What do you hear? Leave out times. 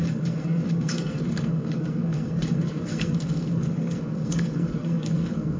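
Small, irregular clicks and taps of fingers handling the plastic ducted frame and small parts of an FPV drone during reassembly, over a steady low hum.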